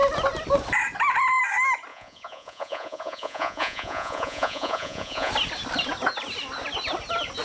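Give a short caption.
A flock of hens and roosters feeding on scattered grain: dense, rapid pecking and clucking.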